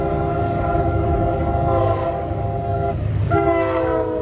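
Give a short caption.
Diesel freight locomotive's air horn sounding over the rumble of a passing train.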